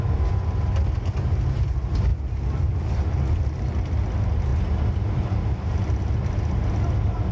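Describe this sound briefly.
Scania N94UD OmniDekka double-decker bus running under way, heard from the upper deck: a loud, steady low diesel rumble.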